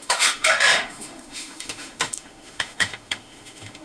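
Stainless steel plates and bowls clinking and clattering as food is served, with a loud clatter about half a second in, then a few lighter separate clinks.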